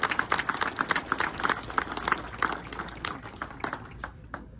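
A small crowd clapping and applauding, the clapping thinning out over the last couple of seconds to a few scattered claps.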